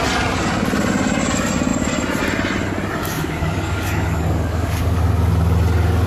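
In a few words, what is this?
engine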